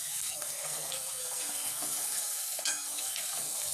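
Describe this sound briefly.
Thattai (rice-flour discs) deep-frying in hot oil in a kadai: a steady sizzle.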